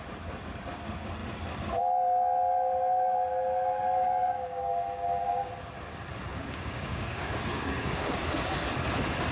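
Steam locomotive 60163 Tornado, a Peppercorn A1 Pacific, sounds its chime whistle in one long blast of nearly four seconds starting about one and a half seconds in. Afterwards the train's rumble and steam hiss grow steadily louder as it approaches.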